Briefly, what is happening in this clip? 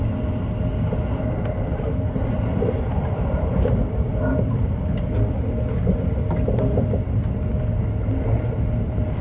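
JR West 321 series electric train running at speed: a steady low rumble of wheels and running gear with a faint steady hum.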